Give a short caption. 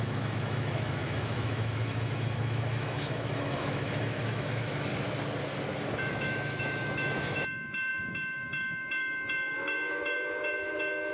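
Southern Railway No. 630, a 2-8-0 steam locomotive, blows its chime whistle in three blasts.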